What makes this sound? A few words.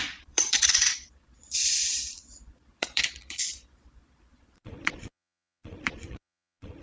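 drill pen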